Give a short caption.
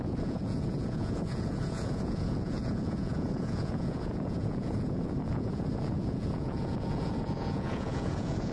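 Passenger train running at speed, heard from an open coach window: a steady rush of wind across the microphone over the train's running noise.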